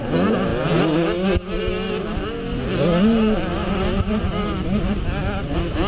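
Motocross bike engine heard from on board, its note rising and falling with the throttle through a turn and up a straight, with a brief drop in level about a second in. Other dirt bikes are running just ahead.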